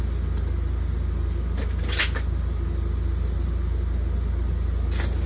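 Steady low hum of room background, with one sharp plastic clack about two seconds in and a couple of fainter knocks as VHS tape cassettes are handled and set down.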